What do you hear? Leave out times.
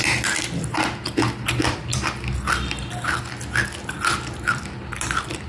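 Chewing a mouthful of crunchy baked edible clay with the mouth closed: a steady run of dry crunches and crackles.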